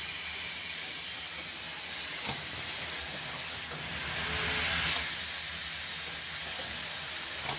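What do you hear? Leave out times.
Automatic medical suction tube assembly machine running: a steady low hum under a constant hiss of compressed air.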